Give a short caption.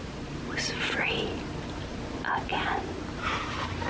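A woman whispering in short phrases close to the microphone, with small wet mouth clicks between them.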